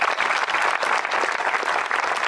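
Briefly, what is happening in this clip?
Audience applauding.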